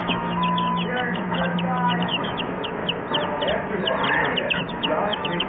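A brood of young chicks peeping continuously: many short, downward-sliding peeps a second from several birds at once.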